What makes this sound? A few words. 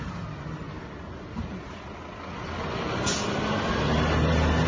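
fire engine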